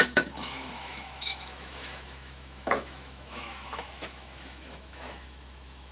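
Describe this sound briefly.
Metal hand tools clinking and clanking as a pipe wrench is picked up and set to the cold-water fitting of a tankless water heater.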